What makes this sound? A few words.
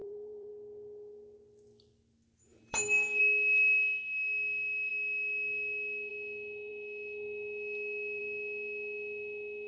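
tuning fork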